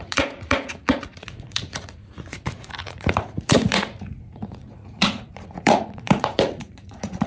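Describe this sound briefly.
Hands handling a large toy surprise egg: sharp taps and knocks on its shell, with crinkling and tearing of its printed wrapper as it is peeled open. The handling starts sparse.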